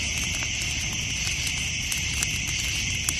Soundscapes > Nature
This soundscape captures 4 minutes of the ambiance of a campfire at night with crackling of the wood burning and nature sounds in the background.